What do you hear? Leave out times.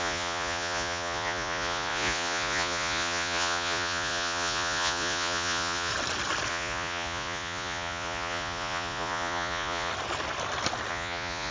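Steady rush of running water churning and splashing in a sea turtle pool.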